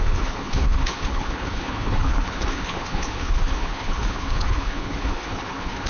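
Scattered clicks of a computer mouse and keyboard, a few isolated presses spread irregularly over several seconds, over a steady low hum.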